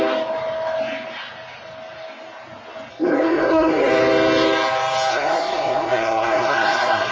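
Diesel locomotive air horn sounding its grade-crossing warning as the train approaches: a short blast of about a second, then after a pause of about two seconds a long sustained blast. The horn plays a steady chord of several notes.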